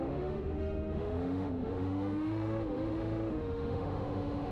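Sport motorcycle engine accelerating through the gears. Its pitch climbs, dips briefly at two gear changes, then holds steady.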